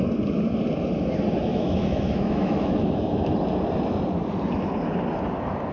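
Steady wind rumble buffeting the camera microphone over open water.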